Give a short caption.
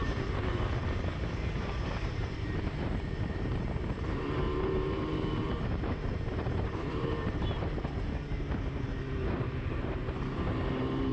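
Yamaha RD350's air-cooled two-stroke parallel twin, running through DG expansion chambers, accelerating through the gears.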